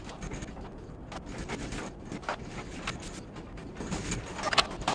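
Scattered light clicks, knocks and rubbing, with a louder cluster about four to five seconds in: handling noise from wire being set up and pulled through metal electrical conduit.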